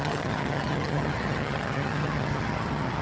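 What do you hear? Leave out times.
Steady road traffic noise.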